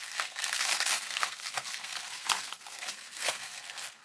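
Plastic bubble wrap being unwrapped and handled: steady irregular crinkling and crackling as the package is opened to take out photo-etch sheets.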